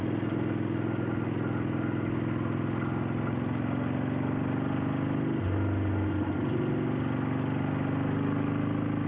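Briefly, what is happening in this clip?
1965 Harley-Davidson XLCH Sportster's Ironhead V-twin running under way, its note breaking off and settling at a new pitch several times as the rider shifts or rolls the throttle. This engine is known for a clacking valvetrain, a wheezing intake and an unidentified rattle.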